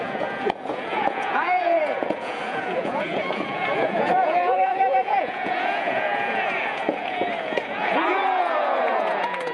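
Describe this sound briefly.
Many voices shouting and cheering over one another without a break, team supporters calling out through a soft tennis point.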